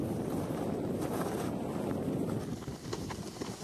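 Snowboard base and edges sliding over packed snow: a steady, low rushing, with wind buffeting the microphone as it moves along.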